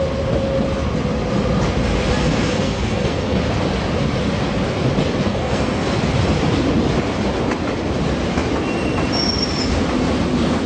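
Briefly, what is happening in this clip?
A long freight train of covered vans and enclosed car-carrier wagons rolling past: a steady rumble and clatter of wagon wheels on the rails.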